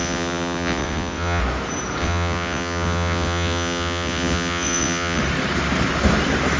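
Caterpillar D5 bulldozer's diesel engine running steadily, a low, even rumble.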